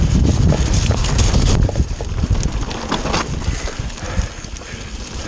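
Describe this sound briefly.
Kona mountain bike descending a rough, rocky trail at speed: tyres crunching and knocking over stones, the bike rattling over the impacts, with wind buffeting the handlebar camera's microphone. The noise eases briefly a few times before picking up again.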